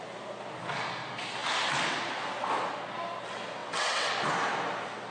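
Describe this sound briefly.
Hockey pucks being shot at a goalie: sharp cracks of stick on puck and pucks hitting pads, echoing in an indoor ice rink. The hits come in two pairs.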